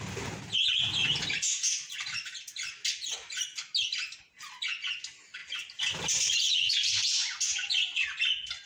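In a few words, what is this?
budgie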